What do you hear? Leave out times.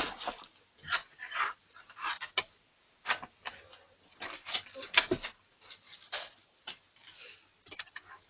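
Hands handling small computer parts and packaging on a desk: irregular clicks, knocks and rustling.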